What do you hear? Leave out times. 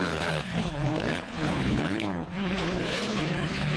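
Motocross dirt bike engines revving hard, their pitch climbing and dropping again and again as riders accelerate and shift through the gears, at times more than one bike at once.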